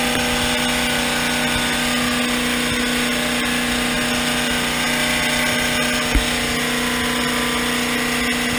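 Steady mechanical hum of a motor running on a bowfishing boat, with one sharp knock about six seconds in.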